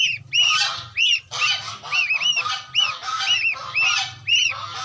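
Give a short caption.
Goslings peeping.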